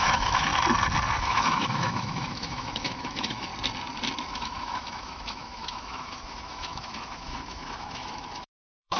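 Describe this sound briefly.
G-scale model Simplex locomotive running along garden railway track: a steady motor-and-gear whine with a fast clicking rattle of wheels on the rails.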